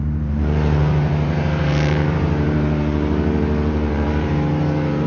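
Cruise ship horn sounding one long, deep, steady blast of about six seconds, growing fuller about half a second in.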